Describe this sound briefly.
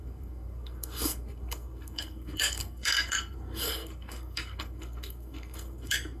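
A spoon and chopsticks clinking and scraping against a ceramic bowl while eating.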